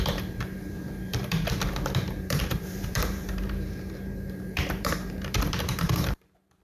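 Typing on a computer keyboard: quick, uneven keystrokes that cut off suddenly about six and a half seconds in.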